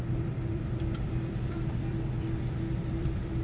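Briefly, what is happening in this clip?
Cabin noise of an Airbus A319 taxiing, with its IAE V2500 engines running at low taxi power. A steady rumble carries two constant hum tones, one low and one higher, with a few faint ticks.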